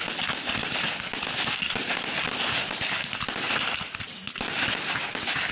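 Fireworks going off in a dense barrage: sharp bangs several times a second with a continuous crackle between them.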